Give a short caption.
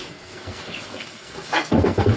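Goat bleating.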